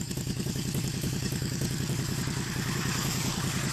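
Honda VTZ250's 250 cc liquid-cooled four-stroke V-twin idling steadily through an aftermarket silencer, an even, rapid exhaust beat.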